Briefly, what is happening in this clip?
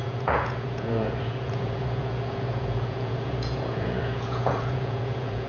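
Malt tea poured through a small mesh strainer into a pint glass, liquid trickling and dripping.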